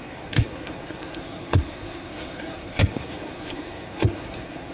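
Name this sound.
digging stick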